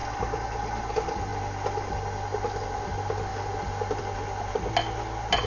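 KitchenAid tilt-head stand mixer running steadily, its motor giving a constant whine over a low hum as flour is poured into the bowl. A few light knocks come near the end.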